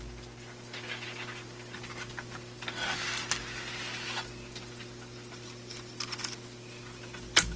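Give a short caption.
Plastic model-kit parts and wiring being handled and fitted together: light rustling with scattered clicks and knocks.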